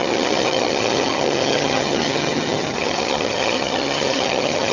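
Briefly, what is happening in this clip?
Diesel-hauled freight train approaching and passing close by.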